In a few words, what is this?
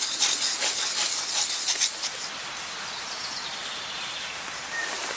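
knife sharpening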